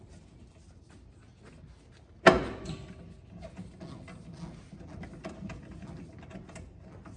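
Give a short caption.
Hand tools working on a brake caliper: a long ratchet loosening the caliper mounting bolts.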